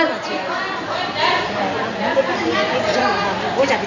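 Several people talking at once, overlapping chatter of a seated gathering in a large room, with a short spoken phrase right at the start.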